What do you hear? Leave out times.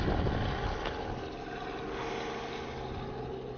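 Helicopter flying nearby.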